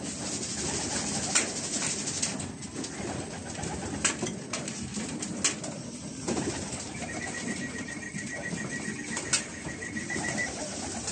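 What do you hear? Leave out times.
Racing pigeons cooing in their loft, with several sharp clicks and taps.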